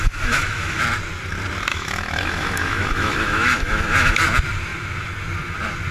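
KTM 200 EXC two-stroke single-cylinder engine running under load on a dirt track, its revs rising and falling as the rider works the throttle, with a sharp dip just after the start and the note easing off about four seconds in. A low rumble of wind on the helmet-mounted camera runs underneath.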